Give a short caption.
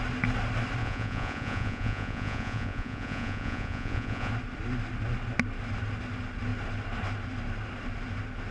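Sport motorcycle engine running at a steady cruise, with wind rushing past the microphone.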